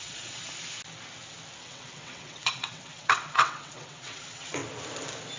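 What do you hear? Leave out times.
Jaggery pieces sizzling in hot ghee in a kadhai while a silicone spatula stirs them round the pan, with a steady faint hiss.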